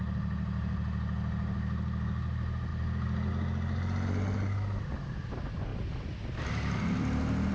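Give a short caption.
John Deere 3140 tractor's six-cylinder diesel engine running while towing a trailer on the road.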